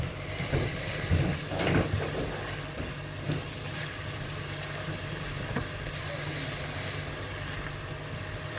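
Spatula stirring and scraping boiled rice around a pan, with a few soft scrapes in the first three seconds or so and one more about six seconds in, over a steady low hum.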